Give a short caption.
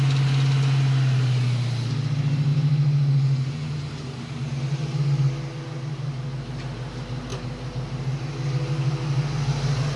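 Ford Mustang engine running at idle, heard up close under the hood as a loud, steady hum.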